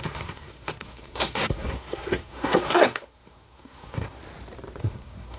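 Hands handling a Brother CS6000i sewing machine with its end cover off: scattered plastic and metal clicks, knocks and light scrapes, with no motor running.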